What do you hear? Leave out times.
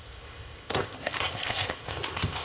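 A steady low hum.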